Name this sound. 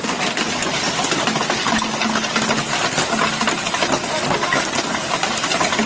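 hail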